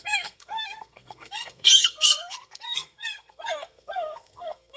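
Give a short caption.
A litter of newborn puppies crying and squeaking without a break.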